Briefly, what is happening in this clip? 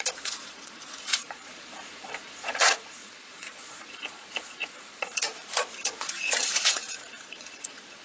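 Scattered sharp taps and clicks of marking tools, a scribe and a height gauge, handled on a surface plate.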